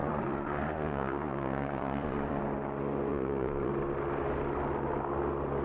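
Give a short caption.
Twin-turbine AgustaWestland AW109 air-ambulance helicopter hovering and manoeuvring low over the ground, its rotor and turbines running with a loud, steady drone of several held tones that does not change throughout.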